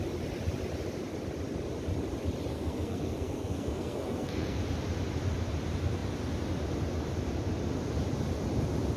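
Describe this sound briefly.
Ocean surf breaking and washing up a sandy beach, with wind buffeting the microphone as a steady low rumble.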